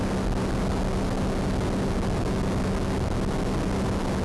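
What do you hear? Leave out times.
Ultralight aircraft in flight: the engine and propeller drone steadily at constant power, with a constant hum and heavy wind rush over the open cockpit.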